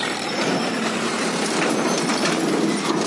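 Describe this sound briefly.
Freight train of open steel wagons rolling steadily past, a continuous rumble and clatter of wheels on rail.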